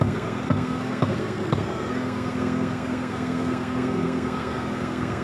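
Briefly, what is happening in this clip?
Toyota Avanza car engine on a longtail boat running steadily at a constant pitch.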